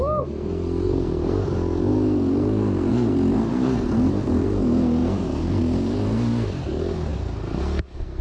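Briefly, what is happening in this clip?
Enduro motorcycle engine revving hard under load on a steep rocky climb, its pitch rising and falling with the throttle.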